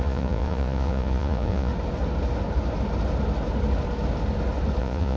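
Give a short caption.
Diesel locomotive engine idling steadily: a deep, even rumble with a held hum.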